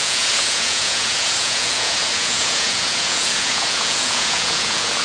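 Waterfall and its stream rushing, a steady even hiss.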